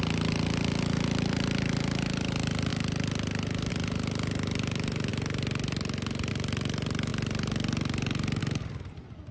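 Red garden tractor's engine running hard at full throttle under load, pulling a weight-transfer sled, with a rapid steady pulse; it cuts off abruptly about eight and a half seconds in as the pull ends.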